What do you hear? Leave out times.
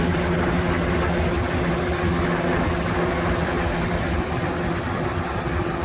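1987 Dayton (Lakewood) 4C510/A 20-inch box fan running at its highest of three speeds: a steady rush of air over a low motor hum.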